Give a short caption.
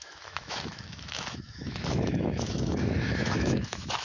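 Footsteps crunching on a wet trail of loose rounded stones and gravel, irregular as the walker moves along.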